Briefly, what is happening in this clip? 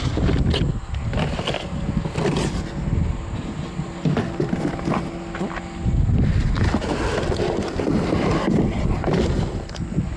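Handling noise: irregular knocks, clunks and rustling as salvaged items are moved around and set into the back of a van.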